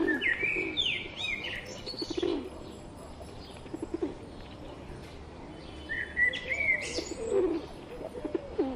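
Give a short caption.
A flock of rock pigeons cooing continuously, many low coos overlapping.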